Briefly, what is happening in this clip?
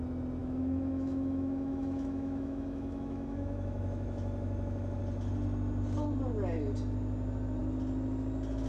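Alexander Dennis Enviro200 Dart single-deck bus's diesel engine and drivetrain droning as heard inside the passenger saloon.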